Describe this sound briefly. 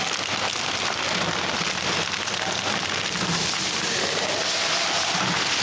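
Horizontal flow-wrapping machine for bread running: a steady, dense mechanical noise with fine rapid ticking.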